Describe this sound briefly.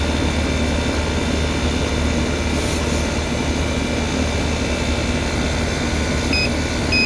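Ruud air-conditioner condenser running normally, its compressor and condenser fan giving a steady hum.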